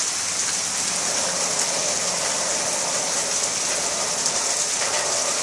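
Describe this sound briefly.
Rain falling steadily on garden plants and ground, an even hiss.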